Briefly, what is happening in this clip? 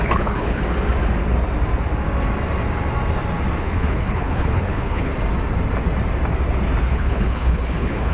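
Steady city street noise dominated by a low rumble of road traffic.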